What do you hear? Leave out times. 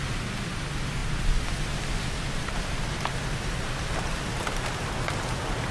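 Rain falling steadily, with scattered drops tapping as they drip off a roof edge.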